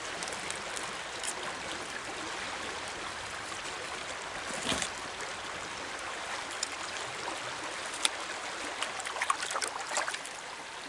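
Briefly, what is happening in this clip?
Steady rushing of a shallow creek.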